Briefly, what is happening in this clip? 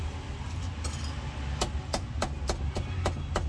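Meat cleaver chopping crispy roast pork belly on a thick round wooden chopping block.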